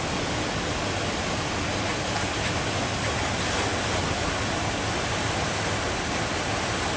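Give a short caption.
Heavy surf.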